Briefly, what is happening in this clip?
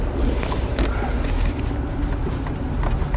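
Car driving slowly over a snow-covered road, heard from inside the cabin: a steady low engine and tyre rumble, with a few light clicks and knocks.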